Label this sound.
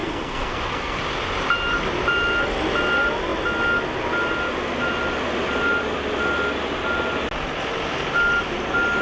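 backup alarm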